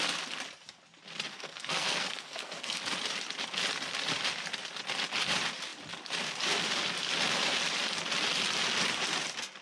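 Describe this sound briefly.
Sweet-mix grain feed pouring from plastic feed bags into a wheelbarrow, with the bags rustling. It is a steady, rain-like rush broken by a few short pauses.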